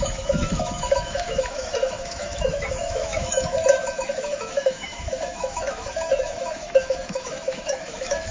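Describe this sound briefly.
Bells on a grazing flock of sheep clanking irregularly and without pause, many bells overlapping.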